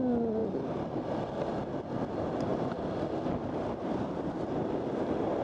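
Motorcycle riding noise: steady wind and road rush on the microphone under the running engine. About half a second in, an engine note falls in pitch and fades out.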